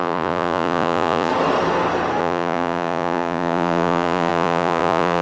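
Steady background vehicle and traffic noise, an even rumble and hiss with no sudden events.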